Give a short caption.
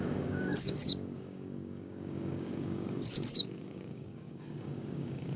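A white-eye (pleci) gives sharp, high-pitched call notes that fall quickly in pitch, singly and in quick pairs, about fifteen in all, over a low background rumble.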